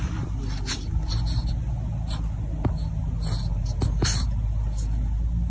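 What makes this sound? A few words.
vehicle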